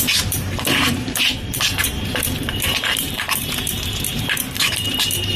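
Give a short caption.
Metal spoon stirring thick moong dal batter in a stainless steel bowl: a quick, irregular run of clinks and scrapes against the bowl.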